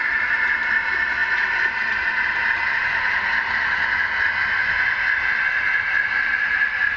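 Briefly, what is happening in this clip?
OO gauge model diesel locomotive running on the layout, giving a steady whine whose pitch drifts slightly with its speed.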